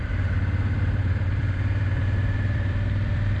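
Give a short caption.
Honda Africa Twin motorcycle's parallel-twin engine running steadily under way.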